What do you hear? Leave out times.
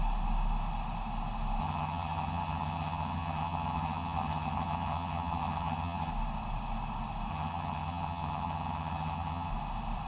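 Steady cockpit noise of an airliner in flight: a continuous rush of air over the nose and windscreen with a low hum beneath it.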